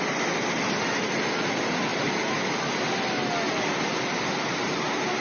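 Steady rushing noise of sea surf breaking on the beach, mixed with wind.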